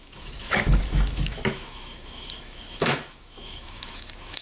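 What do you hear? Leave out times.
Clicks and knocks of a steel pin punch pushed against the trigger-guard latch ring of an SVT-40 rifle, with the rifle and its wooden stock shifting under the hands.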